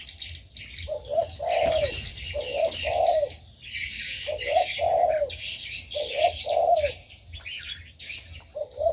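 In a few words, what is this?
dove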